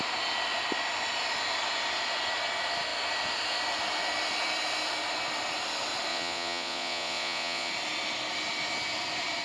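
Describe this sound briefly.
Jet airliner engine noise: a steady hiss with a thin, high whine.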